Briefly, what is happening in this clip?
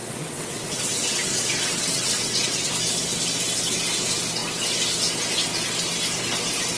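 Water running, like a tap into a sink.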